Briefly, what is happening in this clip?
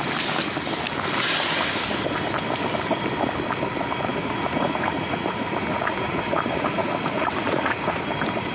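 Spicy fish soup boiling in a large steel wok, a steady crackle of bursting bubbles.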